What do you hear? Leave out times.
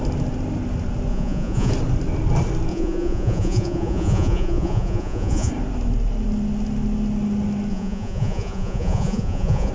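Alexander Dennis Enviro 200 single-deck bus heard from inside the passenger saloon: a steady diesel engine and road rumble whose note rises and falls as the bus drives on.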